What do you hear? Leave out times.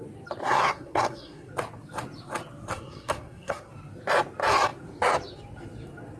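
Kitchen knife slicing a tomato on a plastic cutting board: irregular sharp taps of the blade meeting the board, with a few longer scraping sounds.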